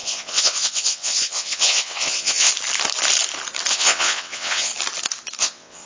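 Foil and clear-plastic wrapper of a hockey trading-card pack being torn open and crinkled by hand: a dense crackling rustle with many small snaps and a brief lull about five and a half seconds in.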